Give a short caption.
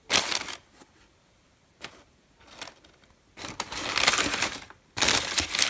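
Tissue wrapping paper in a shoe box crinkling and rustling as it is handled, in three bursts.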